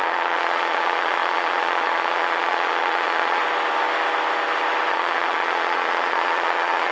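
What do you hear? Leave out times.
Paramotor engine and propeller running steadily in flight, one unchanging engine note with no change in speed.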